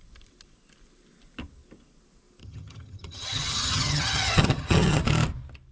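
Power drill driving a screw into the roof, running in two bursts of about a second each, its whine falling in pitch as it loads up. A few light knocks come before it.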